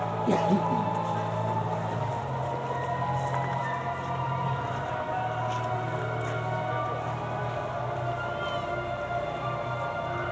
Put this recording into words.
Walk through Halloween amusement park. Sennheiser ambeo headset.